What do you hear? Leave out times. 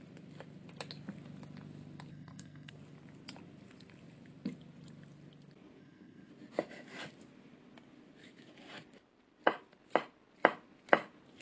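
Spinach leaves rustling as they are pushed with wooden chopsticks into a pot of boiling water.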